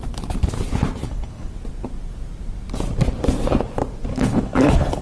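Cardboard box being handled and turned over in the hand: scattered rubbing and scraping sounds in two spells, the busier one in the second half, ending in a sharp click.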